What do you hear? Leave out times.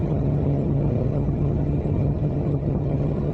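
Wind rushing over the microphone with road noise from a Yamaha Xmax scooter riding at speed.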